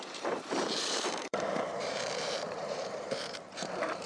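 Skateboard wheels rolling over concrete, a steady rolling noise, cut off for an instant about one and a half seconds in before it carries on.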